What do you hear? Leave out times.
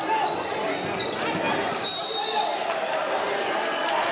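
Basketball game sounds in a school gym: many spectators talking and calling out over the ball being dribbled and sneakers on the court.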